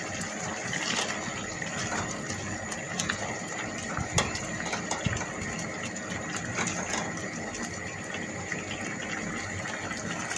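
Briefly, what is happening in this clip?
Tomato-based shrimp sauce simmering and bubbling steadily in a pan, with a few sharp clicks of a spatula against the pan as it is stirred.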